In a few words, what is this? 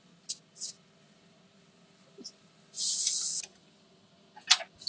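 metal clinking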